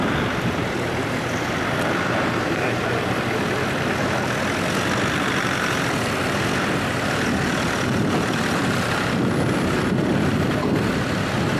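Four-wheel drive's engine pulling the vehicle up a rutted sandy track at low speed, getting louder as it climbs closer, with surges of throttle from about seven and a half seconds in.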